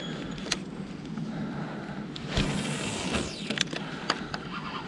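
A lure cast with a spinning rod and reel: a sharp click under a second in as the bail is opened, a short rush of noise about halfway through as the rod swings and line runs off the spool, then several sharp clicks as the bail is shut and the reel handle turned.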